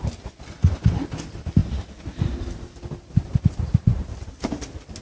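Irregular soft knocks and thumps, with a brief faint held note about two seconds in.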